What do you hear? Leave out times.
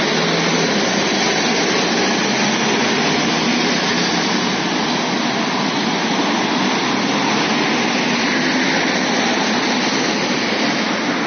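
Steady road traffic noise.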